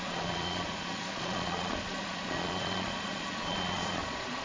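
Dremel 3D printer running a print: its fans hiss steadily while the stepper motors hum in short moves that start and stop every second or so.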